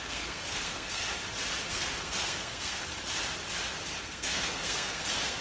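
A chimpanzee rhythmically banging on the metal bars of its cage, about two rattling strikes a second, louder from about halfway. This is a stereotypic repetitive behaviour (zoochosis) of a captive chimpanzee.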